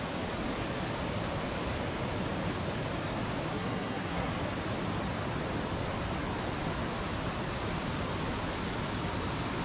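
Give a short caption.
Steady rush of fast-flowing mountain stream water cascading over rocks.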